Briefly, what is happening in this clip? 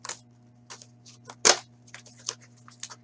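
Plastic shrink-wrap being torn and crinkled off sealed Panini Select hockey card boxes, with the boxes handled and set down: irregular crackles, rustles and sharp snaps. A steady low hum sits underneath.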